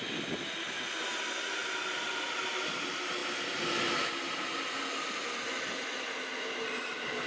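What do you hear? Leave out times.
JR Kyushu 811 series electric multiple unit braking into a station: its traction motor and inverter whine falls steadily in pitch, several tones gliding down together, over the rumble of wheels on rail with a few clicks.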